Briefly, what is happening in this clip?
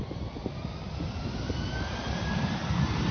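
Twin-engine jet airliner's engines spooling up for takeoff.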